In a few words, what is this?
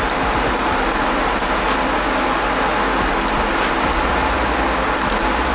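keyboard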